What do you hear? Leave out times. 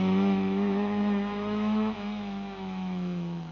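Fiat 127 Giannini NPS rally car's four-cylinder engine passing at speed. Its note sinks as the car slows for the bend.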